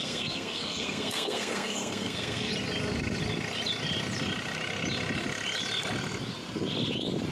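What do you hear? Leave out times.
Outdoor ambience with scattered clicks and rustles.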